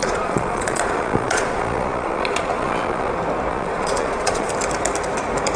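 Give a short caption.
Laptop keyboard being typed on: scattered, irregular keystroke clicks over a steady room hiss.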